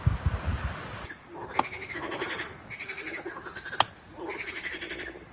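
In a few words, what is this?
frog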